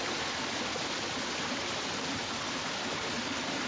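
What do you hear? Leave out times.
Small waterfall cascading over rock.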